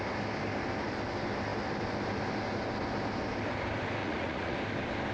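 Commercial refrigeration condensing unit running: a semi-hermetic compressor and two condenser fans make a steady mechanical hum with a low drone and a faint steady whine.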